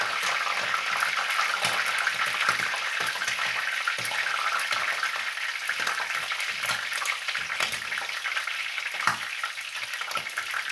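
Pieces of meat sizzling in a frying pan: a steady frying hiss with scattered pops and crackles.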